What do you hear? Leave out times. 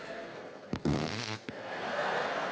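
Theatre audience laughing and applauding, a steady wash of crowd noise that slowly dies down.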